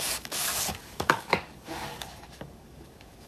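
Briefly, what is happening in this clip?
Cardboard disc packaging being handled.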